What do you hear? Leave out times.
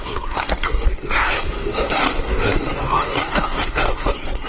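Frozen passion fruit ice, seeds and pulp set in a thin sheet, being bitten and crunched between the teeth close to the microphone, a fast, irregular run of sharp cracks and crackles that never stops.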